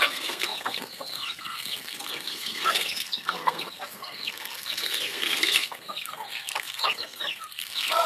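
A flock of chickens clucking and giving many short, high calls that fall in pitch. About a second before the end, a rooster starts a long crow.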